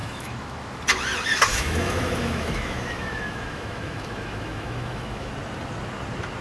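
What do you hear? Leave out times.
Chevrolet Silverado pickup's engine started with the key, heard from inside the cab.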